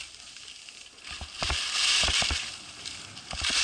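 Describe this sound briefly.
Skis turning on packed snow.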